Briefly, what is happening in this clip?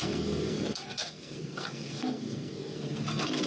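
Sheet-metal tins of a tin-can smoker knocking and scraping as they are handled.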